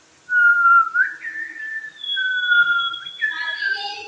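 Clear whistled notes begin about half a second in. A lower whistle slides up, holds, then drops back, and a higher steady whistle tone joins about two seconds in.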